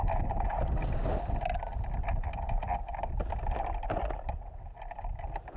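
Wind rumbling and buffeting on a microphone mounted on a hang glider, with scattered short clicks and knocks as the glider is walked backward on the ground.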